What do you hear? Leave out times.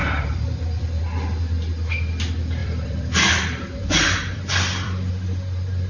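A man breathing forcefully while bracing for a heavy deadlift.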